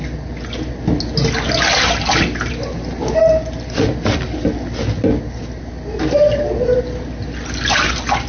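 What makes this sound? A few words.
sink washing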